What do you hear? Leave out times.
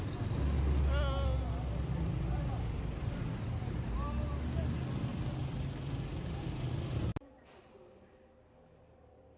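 Street traffic: the engines of a minibus and motorcycles running in a slow, crowded street, with people's voices in the background.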